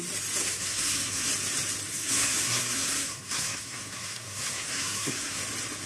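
Plastic bags rustling irregularly as leafy greens are handled and pulled out of a red plastic carrier bag, over a low steady hum.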